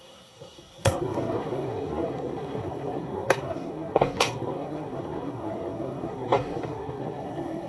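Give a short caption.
Light metal clicks as a SOTO single-burner gas stove's legs and pot supports are unfolded.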